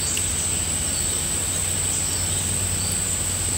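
Insects calling in a steady, unbroken high-pitched chorus, over a low steady rumble.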